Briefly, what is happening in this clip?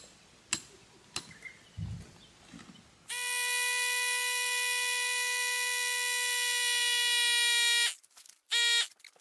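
Electric air pump inflating an inflatable tent: a steady hum that cuts off suddenly and comes back in one short burst.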